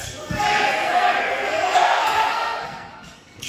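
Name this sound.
badminton racket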